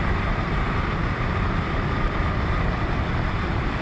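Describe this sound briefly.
KTM 1090 Adventure motorcycle's V-twin running steadily at riding speed, mixed with wind rush, as a low, even drone with a faint steady whine over it.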